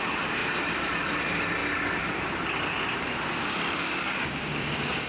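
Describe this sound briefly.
Tata Signa 2823.T truck's diesel engine running as the truck pulls out and turns, with road noise.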